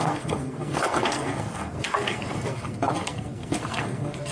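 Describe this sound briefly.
Firewood logs knocking and clattering irregularly as they are handled and stacked onto a cremation pyre, over a low murmur of voices in the crowd.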